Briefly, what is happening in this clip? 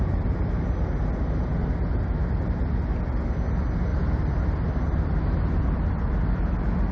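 Diesel semi truck engine idling, a steady low rumble that holds even throughout.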